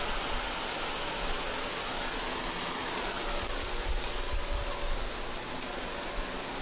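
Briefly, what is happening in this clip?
Shark Navigator upright vacuum running over carpet and crackling as it sucks up crunchy crushed-box debris. The motor hums steadily while the sound swells and eases with each push and pull.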